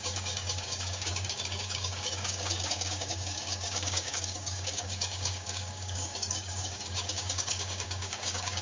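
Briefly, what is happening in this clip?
Electric mixer motor running steadily, beating egg whites stiff, while a wire whisk scrapes and beats a batter of egg yolks, sugar and milk in a stainless steel bowl.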